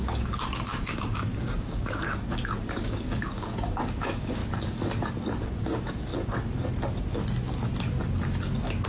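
Raw marinated shrimp being peeled by hand close to the microphone: quick, irregular clicks and crackles of wet shell breaking and pulling away, the sharpest about half a second in.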